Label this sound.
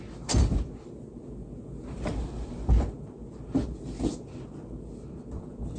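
closet door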